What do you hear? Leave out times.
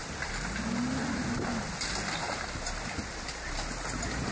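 A four-wheel-drive SUV's engine revs up and down several times as it crawls over river stones, over the steady rush of a shallow stream. There are a few scattered knocks.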